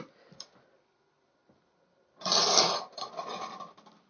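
Small wire bingo cage turned by its hand crank, its balls tumbling and rattling inside for about a second, after a couple of light clicks from handling it.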